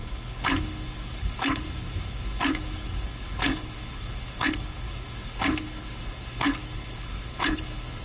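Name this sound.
clock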